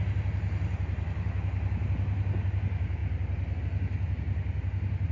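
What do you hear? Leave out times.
Diesel freight locomotive's engine running with a steady low drone as the train pulls away, slowly fading as it recedes.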